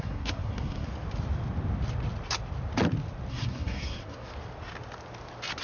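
Clicks and knocks of hands working at an outdoor hose spigot while fitting a cover over it, the loudest a single knock about three seconds in and a quick cluster of clicks near the end, over a steady low rumble.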